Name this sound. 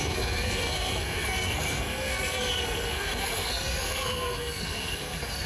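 train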